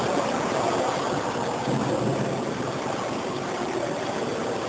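Johnford ST-80CX CNC slant-bed lathe running, a steady even machine noise without distinct knocks or changes.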